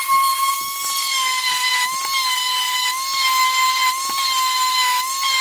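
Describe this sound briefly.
Electric random orbital sander running on a hardwood cutting-board blank: a steady high motor whine whose pitch wavers slightly now and then.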